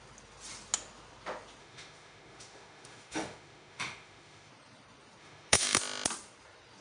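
Pliers shorting the output of an EGS002 8-MOSFET pure sine wave inverter. Faint clicks come first, then a sharp snap nearly six seconds in and a loud buzz lasting about half a second. The buzz stops abruptly as the inverter's short-circuit protection shuts it off.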